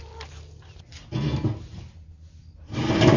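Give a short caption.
Domestic hens clucking.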